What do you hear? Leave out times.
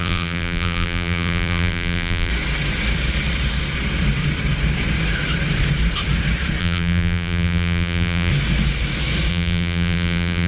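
Onboard sound of a racing kart driven hard on a wet track: its engine runs steadily under a heavy low rumble.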